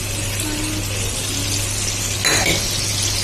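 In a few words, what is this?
cooking pan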